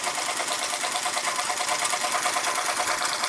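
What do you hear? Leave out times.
Linemar Atomic Reactor toy steam engine running under steam with a fast, even beat, its small cylinder and flywheel turning steadily. It is running well and quietly.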